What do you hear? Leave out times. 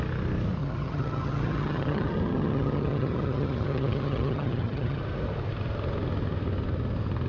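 Linhai 500 Promax ATV engine running under way, its pitch rising and falling a few times with the throttle.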